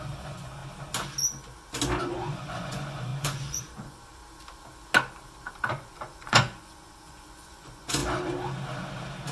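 1953 LeBlond Dual Drive lathe being shifted by hand. Twice the motor is bumped on with a clunk and hums for about two seconds before stopping, and sharp metallic clicks and clunks come in between from the gear levers, as the gears are worked into mesh.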